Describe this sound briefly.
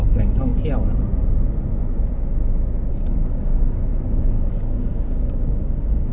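Steady low rumble of a car's engine and tyres at road speed, heard from inside the cabin.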